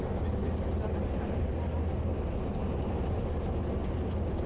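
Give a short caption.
Steady low drone and road noise of a moving road vehicle, heard from inside the cabin.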